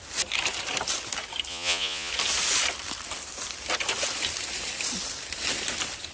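Boots stepping and shuffling through deep dry fallen leaves: irregular crunching and rustling, busiest about two and a half seconds in.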